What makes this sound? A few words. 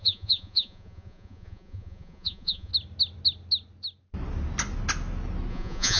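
chick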